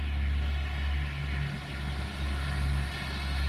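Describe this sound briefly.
Desiro VT642 diesel multiple unit approaching slowly from a distance.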